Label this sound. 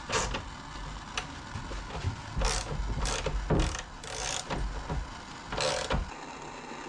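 ratchet wrench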